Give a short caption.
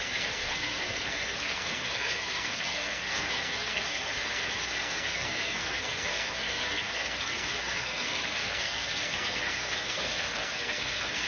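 Water running steadily from a bathtub tap into shallow water in the tub.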